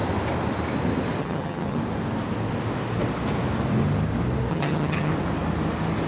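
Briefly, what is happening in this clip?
Melbourne W-class tram running along street track.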